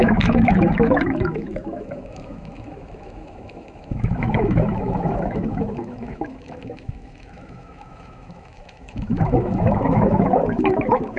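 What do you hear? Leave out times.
Scuba diver's regulator exhalations heard underwater.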